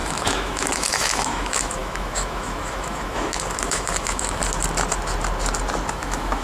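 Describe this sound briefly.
Plastic instant-noodle seasoning sachets crinkling as they are handled and torn open, in bursts of sharp crackles with short pauses between.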